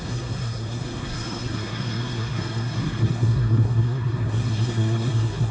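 A train running: a low steady rumble with thin high-pitched wheel-squeal tones above it, the rumble swelling about three and a half seconds in.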